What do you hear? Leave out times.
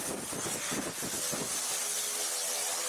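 Honeywell (Garrett) turboprop engine of a Turbo Otter running steadily on the ground, its propeller turning with a constant hum and hiss. Gusts of strong wind buffet the microphone a couple of times.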